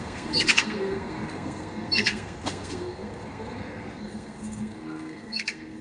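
Birds calling: a handful of short, high chirps over a lower, steady background, the whole fading toward the end.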